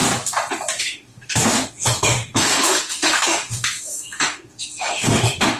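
Water splashing and sloshing in short, irregular bursts, with a louder knock about five seconds in.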